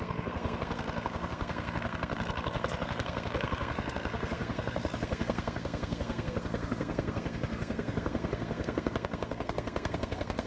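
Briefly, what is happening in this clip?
Bell UH-1 "Huey" helicopter in flight, its two-bladed main rotor beating out a steady, rapid blade slap over the turbine's hum.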